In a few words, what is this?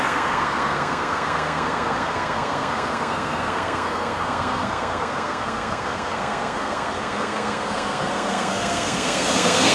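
truck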